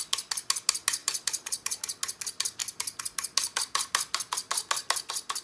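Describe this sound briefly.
A utensil beating a raw egg in a bowl.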